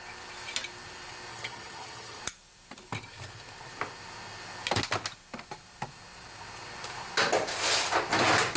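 Workshop handling sounds: scattered light clicks and knocks, then a louder rustling scrape near the end as parts or tools are moved by hand.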